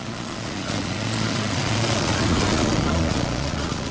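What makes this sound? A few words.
vehicle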